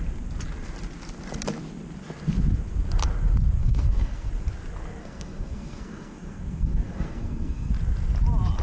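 Wind buffeting the microphone of a helmet-mounted camera in low gusts, stronger from about two seconds in, with a few sharp clicks.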